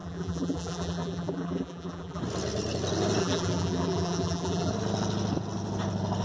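An older pickup truck's engine running as the truck drives up a dirt track. It works harder and gets louder about two and a half seconds in, then holds steady.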